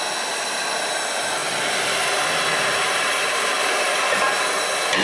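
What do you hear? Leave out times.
Gas torch flame hissing steadily as it heats a rusted, seized rear brake drum on a 1970 VW Variant.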